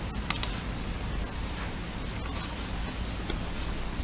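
Two quick computer mouse clicks about half a second in, faint over low room noise, as a web form is submitted.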